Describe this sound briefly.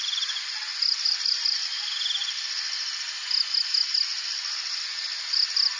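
Evening insect chorus: a steady high-pitched drone.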